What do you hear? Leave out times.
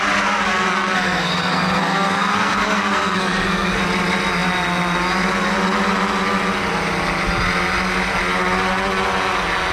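Dart 450 quadcopter's four electric motors and propellers buzzing in flight, the pitch wavering up and down as the throttle is worked.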